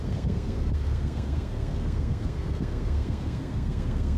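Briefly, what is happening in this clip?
Wind buffeting the microphone, giving an uneven low rumble.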